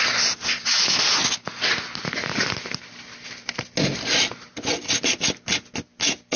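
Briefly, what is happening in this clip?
Plastic reservoir cap being gripped and twisted off by hand.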